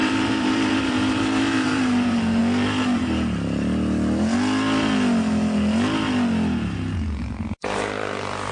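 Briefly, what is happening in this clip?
ATV engine heard from right beside its exhaust tips, revving up and down so that its pitch rises and falls repeatedly as it rides.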